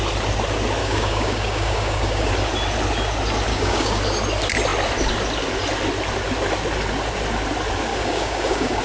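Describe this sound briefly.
Creek water running steadily, with a few sharp clicks at intervals.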